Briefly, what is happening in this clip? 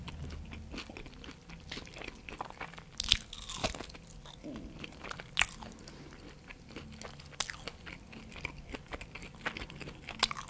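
Close-miked chewing and biting of barbecue pork rib meat, with irregular sharp wet mouth clicks and crunches.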